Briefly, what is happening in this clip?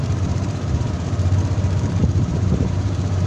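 Pole-and-line tuna boat's engine running steadily under way, a low drone with water rushing along the hull and spraying at the stern.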